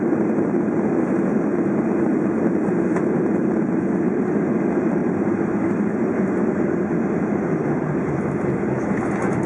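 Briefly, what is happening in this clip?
Cabin noise of a Boeing 737-800 landing: steady loud engine and airflow rush.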